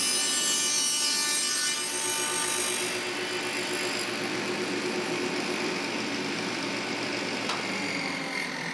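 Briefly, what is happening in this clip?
Table saw spinning an 8-inch, 42-tooth stacked dado blade set, running steadily.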